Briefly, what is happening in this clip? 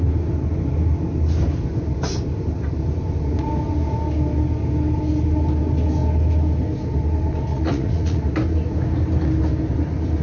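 Steady low rumble of an electric passenger train running along the line, heard from inside the carriage, with a few sharp clicks along the way.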